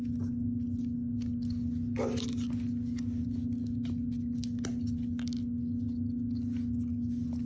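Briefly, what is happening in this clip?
Green craft foam being handled: soft clicks and rustles as cut shapes are pushed out of the foam sheet and set down on the table, with a few brief squeaky scrapes of foam, three of them louder than the rest. A steady low hum runs underneath.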